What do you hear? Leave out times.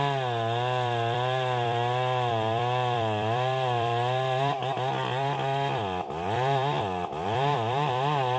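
Large two-stroke chainsaw running hard while cutting into a buttressed merbau trunk, its engine note wavering up and down as the bar loads in the cut.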